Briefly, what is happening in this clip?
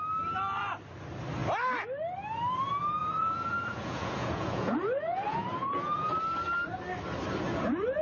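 A ship's siren sounding a repeated warning.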